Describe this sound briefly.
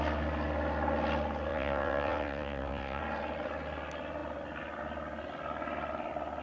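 1979 Cessna 172N Skyhawk's four-cylinder Lycoming engine and propeller running at takeoff power.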